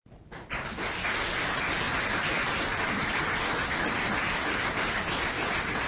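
An audience applauding steadily. The sound is cut out for the first half-second, and the applause comes in about half a second in.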